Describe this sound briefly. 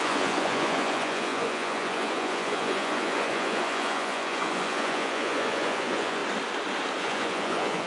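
Small sea waves washing in, a steady surf sound that swells slightly now and then.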